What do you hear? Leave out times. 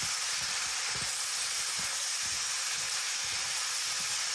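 Okra and carrots sizzling steadily in a pot of brown stew on the stove, with many short, soft knocks throughout.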